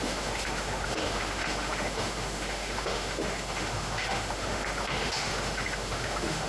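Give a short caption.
Soft liquid sounds from a pot of soup, with a few short clicks.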